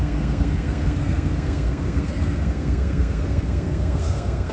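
Scania R truck's diesel engine idling, a steady low rumble heard inside the cab.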